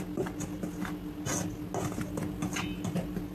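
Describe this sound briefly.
Metal spoon stirring dry flour and breadcrumbs in a stainless steel bowl, scraping and clinking irregularly against the bowl, with a few louder knocks. A faint steady hum underneath.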